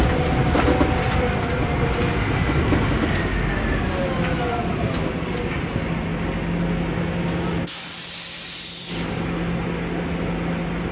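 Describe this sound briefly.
Scania K280UB city bus on compressed natural gas, heard from inside the passenger cabin.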